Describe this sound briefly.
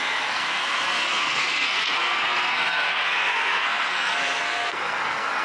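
City street traffic noise.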